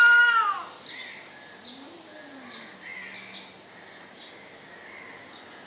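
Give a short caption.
Cats caterwauling in a standoff.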